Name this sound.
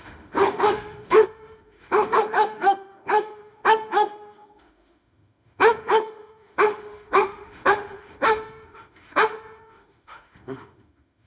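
dog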